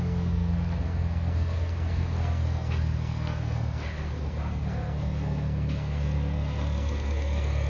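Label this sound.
machine hum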